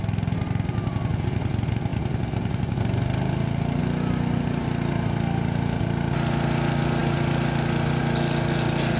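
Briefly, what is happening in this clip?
Small gas engine of a wood chipper-shredder running rough and uneven just after starting.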